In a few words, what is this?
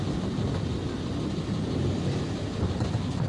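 washing machine gearbox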